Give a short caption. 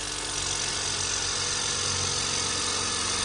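Spindle gouge cutting a maple workpiece spinning on a wood lathe: a steady, hissing shear of wood as long shavings peel off.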